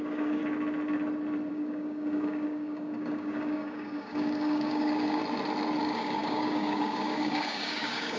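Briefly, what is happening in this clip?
Pillar drill starting up and running with a steady hum while an 8 mm twist bit drills a starting hole through a sheet-metal panel.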